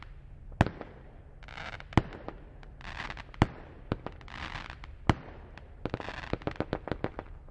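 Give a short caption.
WECO Flying Sparks fireworks battery firing a string of shots.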